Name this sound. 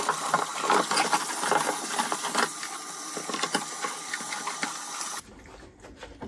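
running tap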